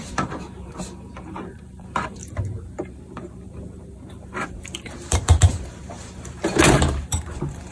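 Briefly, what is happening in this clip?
Metal spoon stirring a thick powdered-sugar glaze in a ceramic bowl, with irregular clinks and scrapes of the spoon against the bowl.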